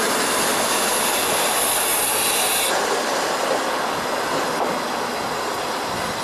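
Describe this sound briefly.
Old-type passenger coaches rolling slowly along a platform as the train brakes to a stop.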